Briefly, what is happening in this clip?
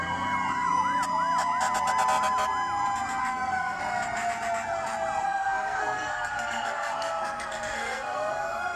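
Many fire-truck sirens sounding at once, overlapping: fast yelping sweeps mixed with slower rising and falling wails, with truck engines running underneath.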